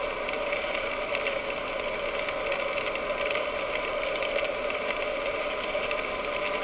벌집_bee hive...bees hiving in a log under a cliff-face on public land...of about 7 hives there is activity in only 1...there are also many other empty hives along this valley...contact mics hear a pulse inside the structure...condenser mics hear the avian activity in the valley as well as the noise from the nearby road and how it affects the hive...in a news article published this same week it is reported that 'Korean Beekeeping on the brink of collapse as 10 billion honeybees disappear'.